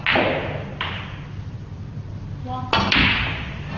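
Snooker cue tip striking the cue ball, with the clicks of balls on a match table. Each sharp click is followed by a short hall echo, and the loudest pair of clicks comes close together about three seconds in.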